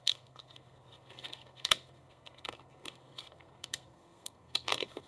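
A small clear plastic parts bag crinkling and crackling as it is handled, with a few sharp clicks, while a spare screw is put away in it.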